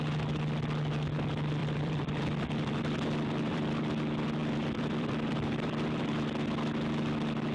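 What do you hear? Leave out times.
Helicopter in steady flight, heard from inside the cabin: engine and rotors running at a constant pitch, a loud steady hum of several tones over a rushing noise.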